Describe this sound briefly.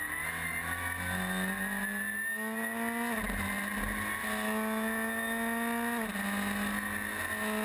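Honda Civic TCR race car's turbocharged four-cylinder engine heard from inside the cockpit under hard acceleration. Its pitch climbs through each gear and drops back at every upshift.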